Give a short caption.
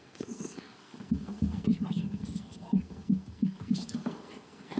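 Irregular bumps, knocks and rustling picked up close on the lectern microphone as someone takes position at it, mixed with quiet whispered words.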